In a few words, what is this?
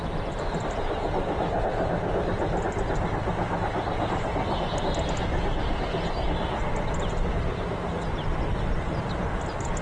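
steam locomotive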